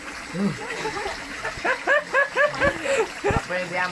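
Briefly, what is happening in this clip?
Water running and splashing from an outdoor tap, with a person's voice over it.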